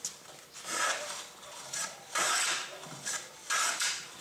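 An old Stanley transitional hand plane with a freshly sharpened iron, taking shavings off the edge of a wooden board held in a vise: three planing strokes about a second and a half apart, the first lighter than the other two.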